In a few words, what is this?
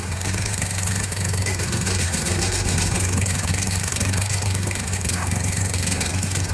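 car engine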